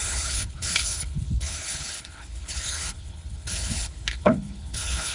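Aerosol can of Fluid Film rust inhibitor sprayed through a thin extension straw in a series of short hissing bursts.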